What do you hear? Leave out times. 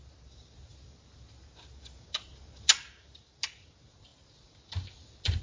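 Awning poles being handled and fitted, giving irregular sharp clicks and clacks.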